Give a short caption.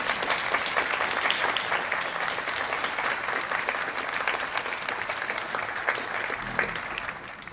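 Audience applauding.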